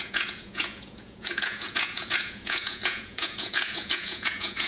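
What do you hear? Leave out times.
Black pepper grinder twisted by hand, grinding peppercorns with a rapid, uneven run of clicks.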